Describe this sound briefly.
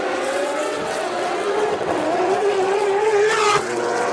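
Ferrari XX-programme race cars' V12 engines.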